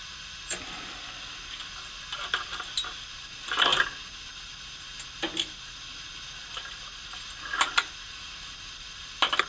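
Metal tongs clinking and scraping against a charcoal grill's steel cooking grate, a handful of separate sharp knocks over a steady background hiss, the loudest about three and a half seconds in.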